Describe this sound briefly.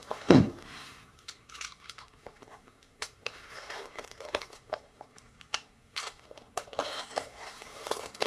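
Hands handling a knife block and a taped cardboard box.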